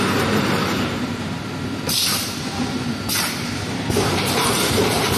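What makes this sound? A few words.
mesh welding machine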